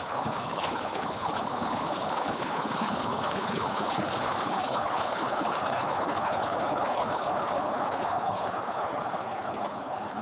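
OO gauge model train, a Hornby Thompson A2 Pacific locomotive hauling a rake of coaches, running along the layout's track with a steady rumble of wheels and motor. The rumble grows a little louder, then fades near the end as the train runs away.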